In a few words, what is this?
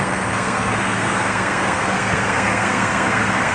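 crane engine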